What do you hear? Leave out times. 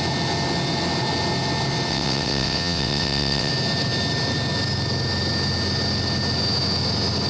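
Steady drone of an aircraft in flight heard from inside the cabin, with high whining tones over a low rumble.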